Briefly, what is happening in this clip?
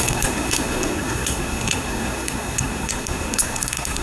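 Small, irregular metallic clicks and taps of a lock pick working the pin stacks inside an American Lock 1100 padlock's cylinder under tension, coming in short clusters. The pins are being set one at a time, bringing a little turn on the core.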